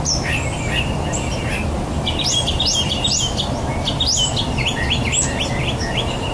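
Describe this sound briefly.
Several different small birds chirping and singing in a mixed early-morning chorus, with short calls and trills overlapping one another, over a steady low background rumble.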